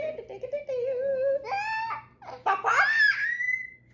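A toddler laughing and squealing while being tickled, with a long high squeal that rises in pitch near the end.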